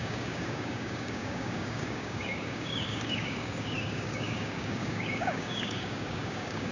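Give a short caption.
Steady outdoor background noise with a bird calling in short, high chirps, in groups that recur several times. One or two faint clicks come from plastic action-figure parts being handled.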